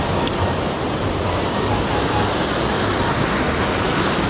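Surf washing over a shallow rocky reef: a steady rushing noise, with wind buffeting the microphone.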